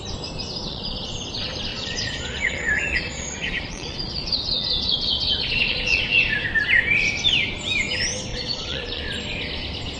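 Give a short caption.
Birdsong.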